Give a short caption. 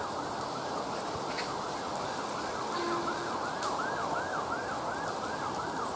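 LMS Black Five 4-6-0 steam locomotive moving slowly.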